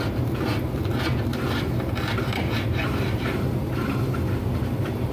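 Butter knife sawing slowly through a lemon on a wooden cutting board: faint, repeated scraping strokes, with a sharper knock near the end, over a steady low hum.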